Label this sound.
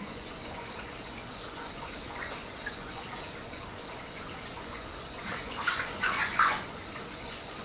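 insects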